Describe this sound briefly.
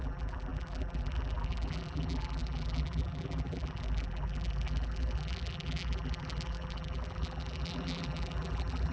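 Several BNSF GE Evolution-series diesel locomotives approaching and passing at the head of a double-stack container train, engines running with a steady deep rumble.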